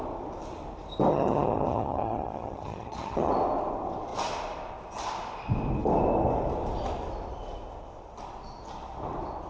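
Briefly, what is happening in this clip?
Floorball play echoing in a large sports hall.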